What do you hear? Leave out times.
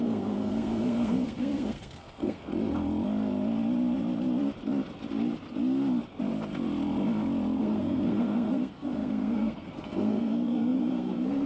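Quad bike engine heard on board while riding, the throttle opening and closing again and again with short drops in between.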